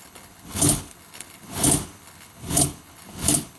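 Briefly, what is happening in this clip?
Computer mouse clicking, faint.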